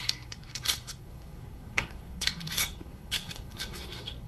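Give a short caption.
Small metal clicks and scrapes of a Smith & Wesson Bodyguard 2.0 pistol's slide and recoil spring assembly being handled and pushed together.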